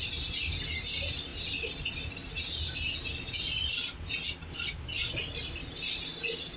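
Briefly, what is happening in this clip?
Noodles, vegetables and seafood sizzling in a hot wok as they are tossed with chopsticks. A steady high hiss sits over a low rumble.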